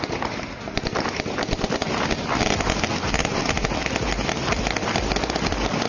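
Ranks of police firing blank rifle rounds in a feu de joie: a dense, rapid crackle of shots rippling along the line, heaviest from about a second in.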